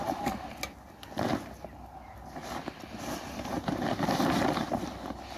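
Woven plastic sack rustling and crinkling as it is handled and pulled open, in irregular bursts that grow louder in the second half.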